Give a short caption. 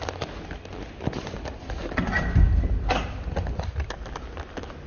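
Footsteps going down concrete stairs.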